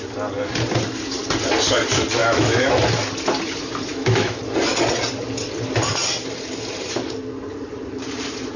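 Stainless steel keg parts clinking and clattering against the keg and a steel sink as the opened corny keg's lid and fittings are handled, with repeated sharp metallic clinks.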